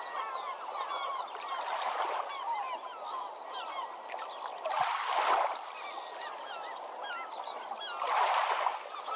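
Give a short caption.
A flock of birds calling together, many short rising and falling calls overlapping without a break.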